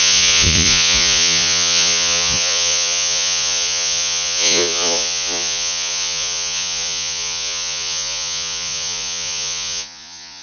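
Peanut peyek batter frying in hot oil in a wok, a steady sizzling hiss with a few soft knocks midway. The sizzle drops suddenly to a much quieter level about ten seconds in.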